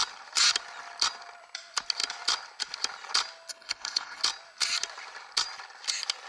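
Paintball markers firing: a running string of sharp, irregularly spaced pops, about one or two a second, some loud and close, others fainter.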